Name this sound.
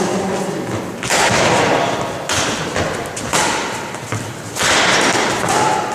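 badminton racket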